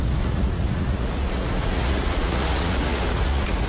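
Heavy wind buffeting the microphone over rough, breaking surf, a steady low rumble with a rush of wave hiss swelling in the middle. A single sharp click near the end.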